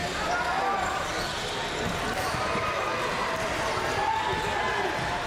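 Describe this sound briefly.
Live basketball game in a large gym: a basketball bouncing on the hardwood court under the continuous calls and chatter of players and spectators, echoing in the hall.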